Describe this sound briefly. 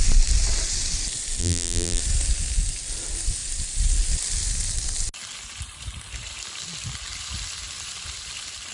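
Meat sizzling on a grill plate over a wood campfire, a steady high frying hiss.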